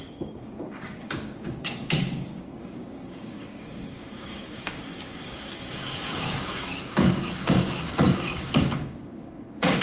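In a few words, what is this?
ratchet wrench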